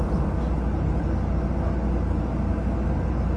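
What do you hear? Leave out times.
Inside a moving bus: a steady rumble of engine and road noise.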